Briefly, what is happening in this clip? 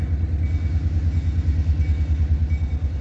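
Norfolk Southern diesel locomotive's air horn sounding the grade-crossing signal: two long blasts, a short one and a final long one, as the train approaches the crossing. A steady low rumble runs underneath.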